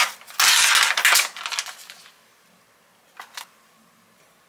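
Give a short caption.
Olive oil spray hissing in several bursts.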